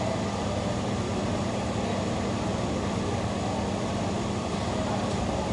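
Steady background hum and hiss, with a couple of faint taps about five seconds in.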